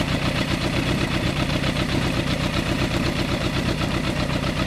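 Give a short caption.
1991 Yamaha FZR1000's inline-four engine running at a steady pace while riding.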